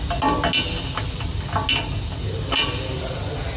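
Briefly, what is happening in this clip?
Metal tools clinking as a socket and breaker bar are fitted onto an exhaust NOx sensor: a scatter of sharp taps.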